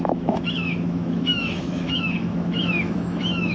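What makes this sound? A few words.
bird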